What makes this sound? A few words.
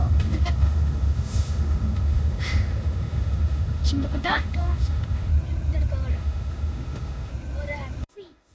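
car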